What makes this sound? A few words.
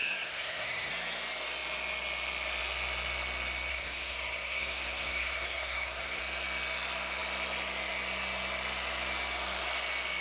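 car polisher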